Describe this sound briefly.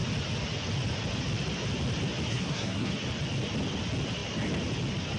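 Steady roar of a large dam spillway discharging through 24 open crest gates: a heavy, even rush of falling water with a deep rumble underneath and no breaks.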